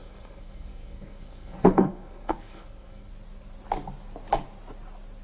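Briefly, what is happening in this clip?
Hands patting and slapping down a man's heavy coat in a body search: a handful of dull thumps.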